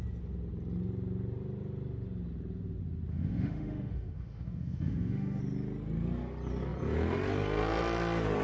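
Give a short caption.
Can-Am Outlander ATV engine running through a custom muffler fitted with a silencer insert, heard as the quad is ridden around.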